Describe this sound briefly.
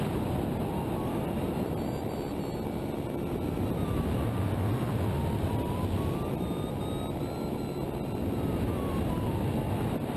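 Loud, steady wind rush over the microphone of a camera on an electric hang glider in flight, swelling a little now and then as the glider circles. A faint thin tone near 1 kHz drifts slowly up and down beneath it.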